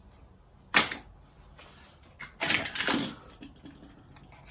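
Hand work on a wire at a control-panel fuse holder: one sharp click about a second in, then about a second of rustling and scraping as the wire is handled and fitted.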